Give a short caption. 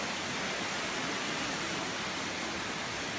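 Steady rushing of a fast, shallow mountain river flowing over rocks through a narrow canyon.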